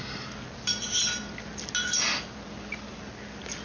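A wine bottle being pulled out of its styrofoam shipping insert: two short squeaky rubs about a second apart.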